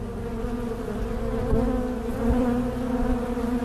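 Honeybees buzzing around an opened hive and a bee-covered frame: a steady hum at two drone pitches, one low and one about an octave higher. A single sharp thump about one and a half seconds in is the loudest sound.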